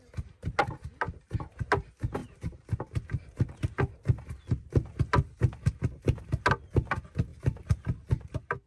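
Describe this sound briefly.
Long wooden pestles pounding pearl millet (mahangu) in a mortar, several women striking in turn.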